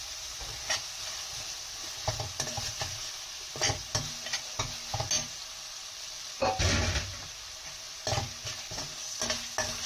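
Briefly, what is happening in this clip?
Metal spoon stirring and scraping an onion-tomato masala frying in oil in a non-stick kadhai, with a steady sizzle under irregular clicks and knocks of the spoon against the pan.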